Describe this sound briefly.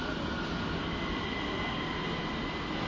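Metro train at an underground platform.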